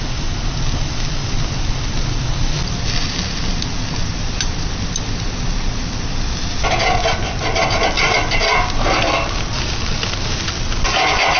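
Pork burger patties sizzling on a wire grill grate over charcoal. A metal spatula scrapes and rattles on the grate as the patties are flipped, in two busy spells: about six and a half seconds in and again about eleven seconds in.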